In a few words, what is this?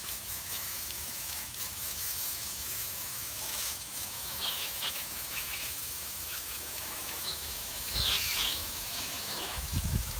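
pressure washer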